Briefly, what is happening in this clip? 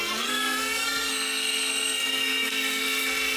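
Mobile crane's engine and hydraulics whining under load while hoisting a heavy boulder.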